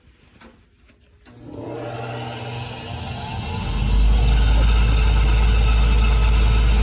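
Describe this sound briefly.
Trane XR80 gas furnace switched on: a click.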